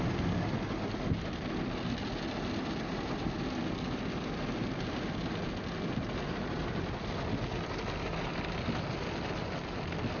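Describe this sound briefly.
Heavy rain falling on a car's roof and windshield, a steady dense hiss heard from inside the car.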